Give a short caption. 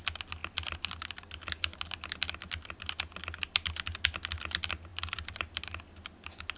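Mechanical keyboard with stock JWK Lavender linear switches (full nylon housing, POM stem, 65 g springs) in a plateless BM60 Poker build, being typed on. Scattered single keystrokes come first.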